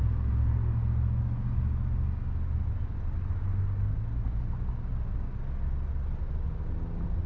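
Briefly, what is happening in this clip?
Car engine idling with a steady low rumble while the car sits parked.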